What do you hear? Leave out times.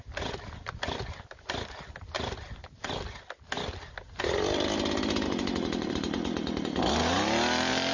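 Stihl MS 170 two-stroke chainsaw cold-started on choke after three months unused.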